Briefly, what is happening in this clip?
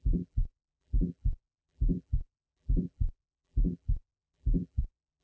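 Auscultated heart sounds at a steady rate of about 70 beats a minute. Each beat is a first heart sound running into a short early systolic murmur.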